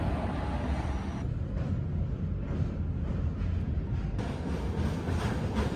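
Moving passenger train running at speed, heard from the coach: a dense rumble of wheels on rails. About four seconds in, a rhythmic clatter of regular knocks sets in as the train runs onto a steel girder bridge.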